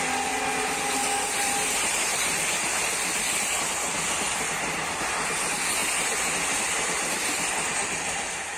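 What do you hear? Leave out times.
Indian Railways express train approaching and passing at speed.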